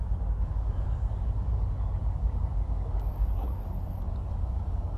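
Steady low rumble of wind and river water buffeting a GoPro's microphone. A brief high hiss lasts about a second, starting about three seconds in.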